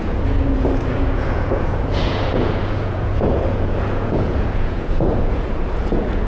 Narodna in Univerzitetna knjižnica, Ljubljana, Slovenia - Secret listening to Eurydice 6
first 6 min and 30 sec of one hour performance Secret listening to Eurydice 6, staircase of the entrance hall